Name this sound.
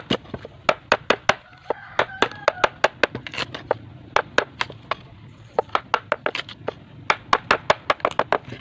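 wood chopping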